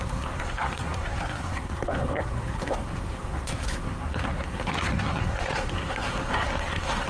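Walleye fillets frying in hot oil in a pan over a campfire: a steady sizzle with irregular crackles and pops, a few louder pops about two and a half seconds in and again between four and a half and six seconds in.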